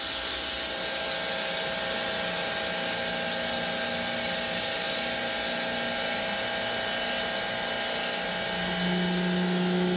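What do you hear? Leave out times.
Pressure washer running while spraying: a steady motor-and-pump whine over the hiss of the spray.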